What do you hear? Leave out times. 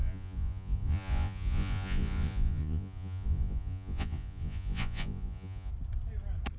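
Wind buffeting an outdoor action-camera microphone as a steady low rumble.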